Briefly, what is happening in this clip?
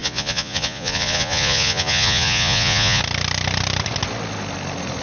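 Clerget 9B nine-cylinder rotary aircraft engine being hand-propped into life.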